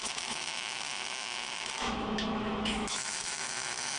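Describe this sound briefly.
MIG welder arc crackling as steel pieces are welded onto a steel jig, in three runs with short pauses between them. A steady low hum shows in the pauses.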